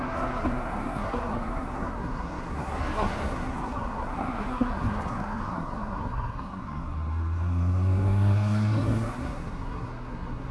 Av. Panorama, Valle del Campestre, León, Gto., Mexico - Bulevar Campestre, en el Parque de Panorama durante el primer día de la fase 3 de COVID-19.
Campestre boulevard in Panorama Park during the first day of phase 3 of COVID-19.
(I stopped to record while going for some medicine.)
I made this recording on April 21st, 2020, at 2:55 p.m.
I used a Tascam DR-05X with its built-in microphones and a Tascam WS-11 windshield.
Original Recording:
Type: Stereo
Esta grabación la hice el 21 de abril 2020 a las 14:55 horas.